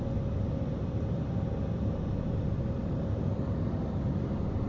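Airbus A320 engines and airflow heard from inside the cabin during the climb after takeoff: a steady, even low rumble with a faint steady hum.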